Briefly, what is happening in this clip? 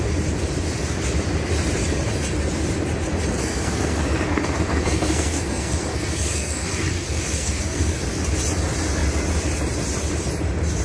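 Freight train cars (tank cars, boxcars and gondolas) rolling past close by, their steel wheels running on the rails with a steady, continuous rumble.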